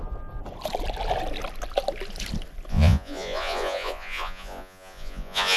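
Canoe paddle strokes close by: a wooden paddle dipping and pulling through lake water, splashing and swirling, with a dull low thump about three seconds in and again near the end.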